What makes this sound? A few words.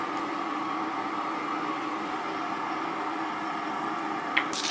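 scraper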